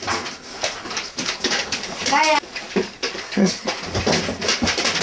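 A dog whining briefly, one short rising-and-falling whine about two seconds in, amid rustling and light clicks.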